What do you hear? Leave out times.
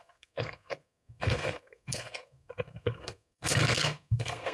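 Irregular clatter and rustling of household things being handled and put away, in short bursts of clicks and scraping with pauses between them.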